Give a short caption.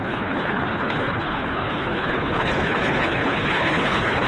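Wind rushing over the microphone of a handlebar-mounted camera on a bicycle riding fast downhill: a loud, steady rushing noise.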